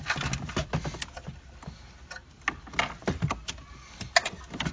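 A factory car radio's metal chassis being worked loose and slid out of the plastic dash opening: irregular clicks, knocks and scrapes of metal against plastic trim.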